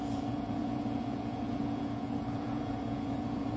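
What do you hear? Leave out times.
A steady mechanical hum with a constant low tone, unchanging in level.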